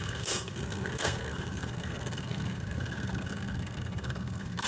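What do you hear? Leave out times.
Two Beyblade Burst tops, Caynox C3 4Flow Bearing and Cognite C3 6Meteor Trans, spinning in a plastic stadium: a steady whir runs under sharp clacks as they knock together.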